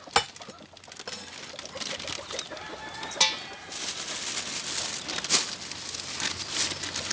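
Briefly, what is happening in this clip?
Chickens clucking.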